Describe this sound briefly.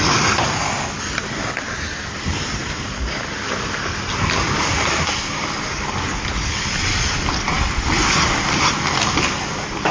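Ice hockey play: a steady scraping hiss of skate blades on the ice, with a few sharp clacks of sticks and puck now and then.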